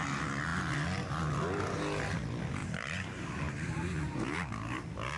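Several motocross dirt bike engines racing on a dirt track, their pitch rising and falling as the riders work the throttle.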